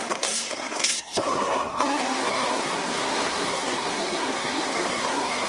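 Charcoal clattering into a metal chimney starter, then a propane weed-burner torch lights suddenly about one and a half seconds in and runs with a steady loud hiss, firing into the chimney to light the charcoal.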